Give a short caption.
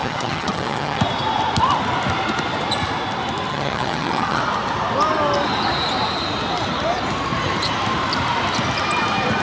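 Busy indoor basketball court in a large, echoing hall: a basketball bouncing on the hardwood floor, many short sneaker squeaks, and a steady background of crowd chatter from players and spectators.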